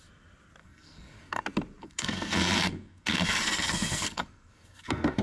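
Cordless drill/driver with an 8mm socket running in two short spins, backing screws out of a plastic heater box, with a few knocks of the tool and socket against the box before and after.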